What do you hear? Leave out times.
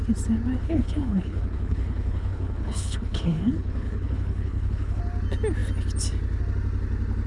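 Yamaha Ténéré 700's parallel-twin engine and rushing wind at cruising speed on an open road.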